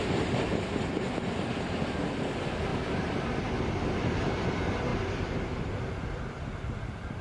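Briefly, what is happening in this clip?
Loaded container freight train rolling past, its steel wheels running steadily on the rails.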